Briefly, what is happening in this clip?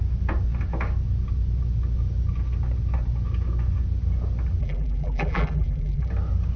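Small scattered clicks and taps of a screwdriver and wires working at an alarm panel's screw-terminal strip as a wire is fastened down.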